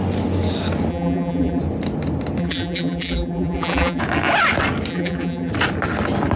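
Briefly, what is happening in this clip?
A clear plastic zip pencil case and the scissors and pens inside it being handled: scattered taps, clicks and crinkles of plastic.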